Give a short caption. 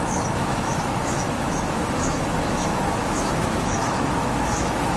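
Steady background rumble of distant road traffic, with small birds chirping in many short, high calls throughout.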